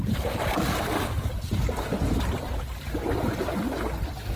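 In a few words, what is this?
kayak paddle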